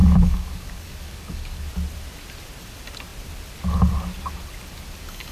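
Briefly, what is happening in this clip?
Kayak paddling on calm water: paddle blades dipping and splashing, with water sloshing against a plastic hull.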